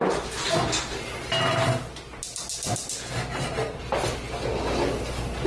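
Lodge cast iron skillet knocking and clanking against the iron grates of a gas stove as it is set down and moved into place. There are several separate knocks, and the loudest, a ringing clang, comes about one and a half seconds in.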